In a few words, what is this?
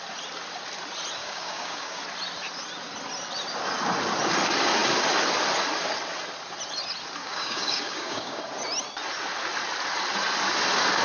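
ambient noise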